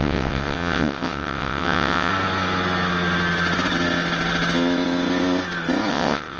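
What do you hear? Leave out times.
Honda CR125's two-stroke single-cylinder engine running under way at fairly steady revs.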